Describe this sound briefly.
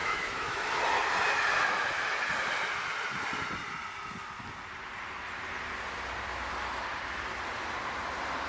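Freight train of container wagons rolling past close by: steady wheel-on-rail noise with a wavering high-pitched squeal from the wheels.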